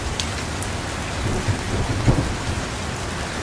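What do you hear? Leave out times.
Steady rain.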